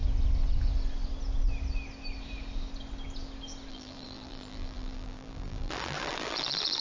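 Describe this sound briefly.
Woodland birdsong: scattered high chirps and calls over a low rumble.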